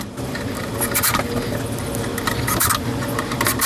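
Short scraping and scratching noises from driving screws through a wooden rail into a hive box with a cordless drill, in four brief bursts spread over a few seconds.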